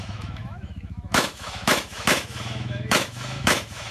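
Five pistol shots from a 9mm Glock 34: three in quick succession, then two more after a short pause.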